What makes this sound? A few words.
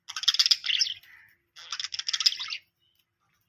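budgerigar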